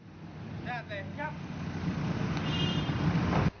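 Roadside traffic: vehicle engines running and a steady rumble of passing traffic that fades in at the start, with a faint voice about a second in. The sound cuts off suddenly just before the end.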